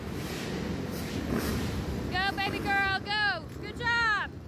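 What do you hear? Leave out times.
Several small youth motocross bikes running and revving on an indoor dirt track, their engine notes rising and falling as they accelerate and back off.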